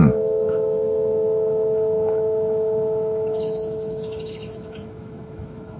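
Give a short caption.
A steady, chord-like drone of several held tones coming from the sky.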